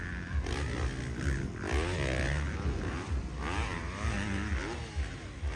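Several motocross bikes racing, their engines revving up and down over and over in overlapping pitch sweeps.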